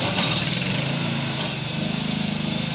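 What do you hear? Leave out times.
Engine-driven walk-behind lawn mower running steadily while cutting dry, dusty grass.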